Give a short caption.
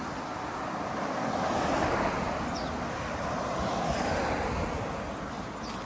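Road traffic: about four cars pass one after another, each swelling up and fading away, over a steady low wind rumble on the microphone.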